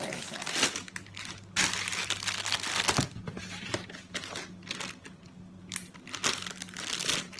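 Clear plastic food bags holding boiled okra crinkling in irregular bursts as they are handled and filled, over a faint steady low hum.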